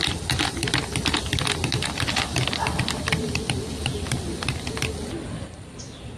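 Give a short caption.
A metal straw stirring ice in a glass drink, with rapid, irregular clinks and ticks of ice against the glass and straw.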